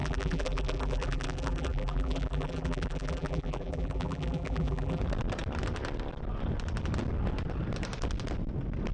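Airshow battle reenactment: rapid machine-gun fire and pyrotechnic explosions over a steady low rumble of low-flying warbird engines, with wind on the microphone.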